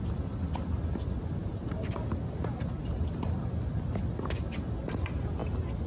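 Tennis ball struck by racket strings and bouncing on a hard court: sharp pops spaced a second or more apart, the loudest about four and a half seconds in, with player footsteps on the court.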